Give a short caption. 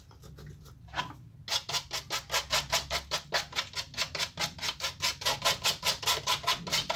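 Hand sanding.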